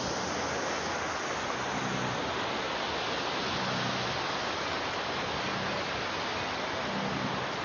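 Small Black Sea waves breaking and washing around the shallows at the water's edge: a steady, even rushing of surf.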